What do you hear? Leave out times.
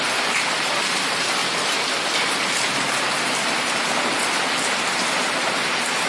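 Steady hiss of falling water spattering on wet grass and ground.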